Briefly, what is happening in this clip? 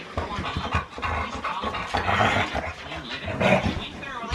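A Finnish Lapphund puppy and a Siberian husky play-fighting, panting and making short play noises as they wrestle.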